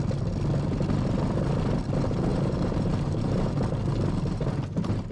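Kayak hull being dragged down a grooved boat ramp: a loud, continuous rough rumble as the hull scrapes over the ridges, picked up through a camera mounted on the kayak.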